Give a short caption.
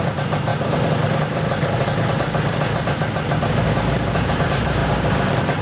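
Two-stroke motorcycle engines idling steadily, with no revving: a Yamaha RX-King and a Kawasaki Ninja 150 left running side by side.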